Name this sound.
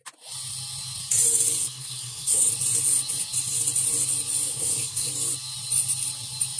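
bench grinder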